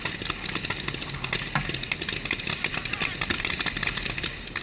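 Paintball markers firing: an irregular stream of sharp pops, several a second.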